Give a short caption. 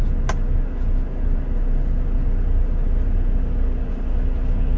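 Volvo truck's diesel engine and road noise as it drives, a steady low rumble with a few faint clicks.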